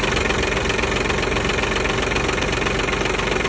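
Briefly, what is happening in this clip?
1995 Cummins B5.9 inline-six diesel idling steadily.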